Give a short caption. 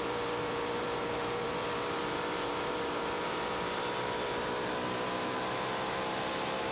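Racing boat engine heard on board at racing speed, a steady high-revving note over rushing wind and water.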